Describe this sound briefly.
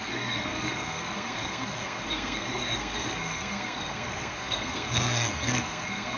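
Creality Ender 3 3D printer printing: its stepper motors whine in short tones that jump in pitch with each move of the print head, over the steady hiss of the hotend cooling fan.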